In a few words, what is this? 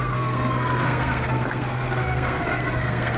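siren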